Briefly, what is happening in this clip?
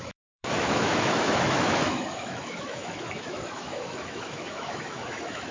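Shallow mountain river rushing over rocks and boulders, a steady rush of water.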